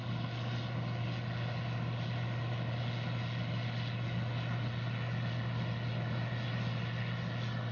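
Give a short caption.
Case IH 2166 Axial-Flow combine harvester running steadily while harvesting corn.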